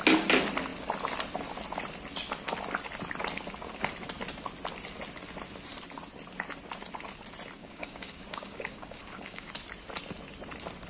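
Thick, sugary mango chutney bubbling in a pan, with many small irregular pops, while a wooden spatula stirs through it.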